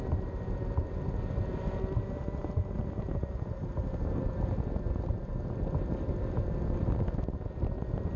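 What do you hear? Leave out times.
Electric board's hub motor whining steadily while riding, its pitch drifting slightly with speed, over a heavy rumble of the wheel on concrete and wind on the microphone.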